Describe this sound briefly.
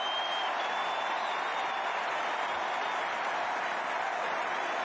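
Large stadium crowd cheering and applauding steadily.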